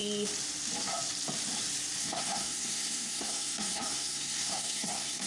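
Food sizzling in a skillet on a gas burner while a utensil stirs it, with repeated soft taps and scrapes against the pan.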